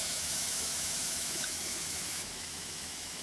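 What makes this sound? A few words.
frying pan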